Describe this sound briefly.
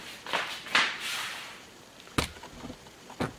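Footsteps and handling noise from a handheld camera being carried around.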